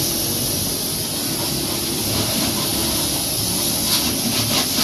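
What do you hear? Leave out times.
High-pressure water jet from a hose nozzle hissing steadily as it sprays against a car's body and underside, with a steady low hum beneath it.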